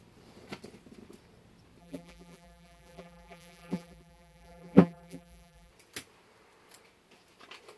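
Spring-assisted folding pocket knife being worked in the hand: light clicks, then the stainless blade snaps open with one sharp, loud click about four and a half seconds in, followed by a few lighter clicks and ticks.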